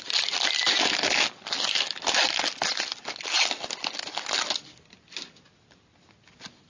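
A foil trading-card pack torn open and crinkled, loud and crackly for about five seconds. After that, only faint flicks as the cards inside are thumbed through.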